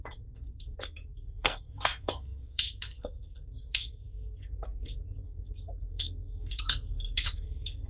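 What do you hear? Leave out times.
Hands handling a MacBook Air laptop in its clear protective plastic film: scattered crinkles and light clicks of the plastic, some sharper than others, over a low steady background hum.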